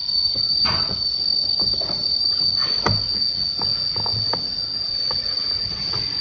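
A steady, high insect trill, with soft clicks and knocks scattered through it as the plastic top cover is pressed onto a chainsaw body by hand.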